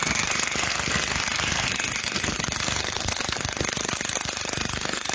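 Classic Army M132 Microgun airsoft minigun firing one long, unbroken full-auto burst, a rapid, even rattle of shots.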